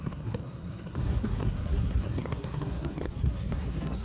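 Rain pattering on an umbrella overhead, with many scattered sharp drop ticks. A low vehicle rumble comes in about a second in, and there is a low thump about three and a half seconds in.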